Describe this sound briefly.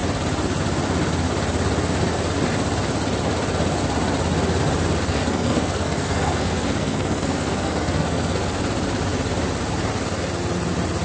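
Miniature class 31 locomotive running steadily, heard from the cab: a constant low hum over the noise of the train on the move.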